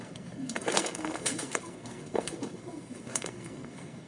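Supermarket aisle background sound: a low wavering murmur with four short, sharp taps spread through it.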